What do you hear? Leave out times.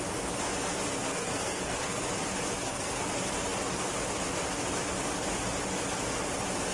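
Ōko Falls, a tall waterfall, pouring into its plunge pool: a steady, unbroken rush of falling water.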